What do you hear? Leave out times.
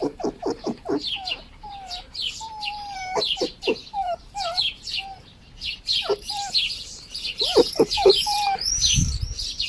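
Red foxes vocalizing over food they pass to each other: a long run of high, chirping whines and quick trains of short squeaks, the foxes' begging and food-offering calls. A few dull low bumps sound in between.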